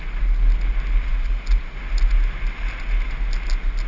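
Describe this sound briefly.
Wind buffeting the helmet camera's microphone during a mountain bike ride, a gusting low rumble.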